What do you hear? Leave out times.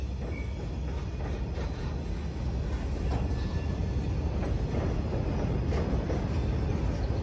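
Freight cars rolling across a steel girder railway bridge: a loud, steady rumble of wheels on rail, with short high wheel squeals now and then.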